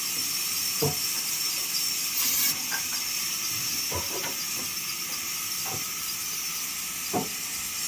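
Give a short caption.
A steady hiss with irregular sharp wooden knocks, a dozen or so spread through it, as sawn neem planks are handled and stacked.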